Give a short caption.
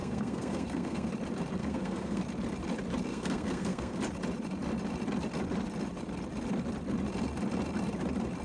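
Horse-drawn carriage rattling steadily as a Hackney horse pulls it along a grass track, with rapid clatter from the wheels and harness and scattered sharp clicks.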